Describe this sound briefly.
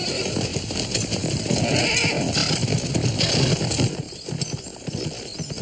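Horses on the move, hooves clattering on dirt, with neighing now and then.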